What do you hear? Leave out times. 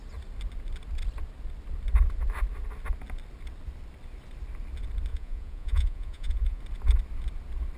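A bicycle rolling over a bumpy dirt trail, heard through a helmet-mounted camera: an uneven low rumble with frequent knocks and rattles.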